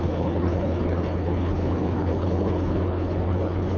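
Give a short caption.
Suzuki GN125's single-cylinder four-stroke engine running steadily at road speed, mixed with heavy, even wind rush on a helmet-mounted microphone.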